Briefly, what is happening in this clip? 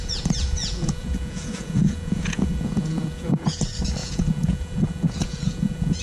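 Irregular short low knocks and bumps, with three brief bursts of high, rapid chirping calls from a small animal or bird, over a faint steady hum.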